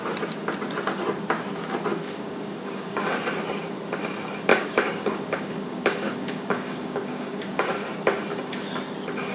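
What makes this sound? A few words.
paintbrush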